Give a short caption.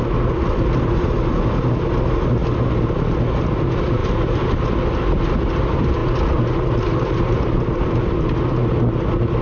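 Steady wind rush and road noise on a road bike's onboard GoPro at race speed, with a low steady hum underneath.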